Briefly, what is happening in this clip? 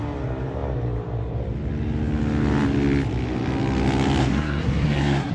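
Supermoto motorcycles racing past, their single-cylinder four-stroke engines revving up and down through the gears.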